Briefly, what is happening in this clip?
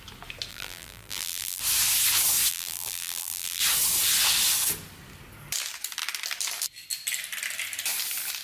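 Hand sanding of a metal rapier hilt part clamped in a vise, fast back-and-forth rubbing strokes repeated over several takes.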